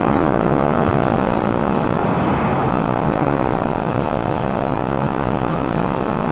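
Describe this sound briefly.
Jet noise of a Boeing 747-400's four engines as it climbs away after takeoff: a steady broad rush that slowly fades as the aircraft recedes.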